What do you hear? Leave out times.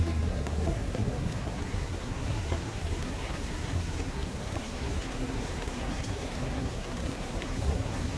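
Steady hissing, crackling noise over a heavy low rumble.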